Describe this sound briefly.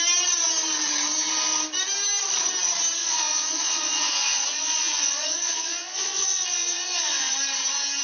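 Dremel rotary tool cutting a sheet-metal rain gutter to length: a high whine whose pitch sags and recovers as the tool is pushed into the metal.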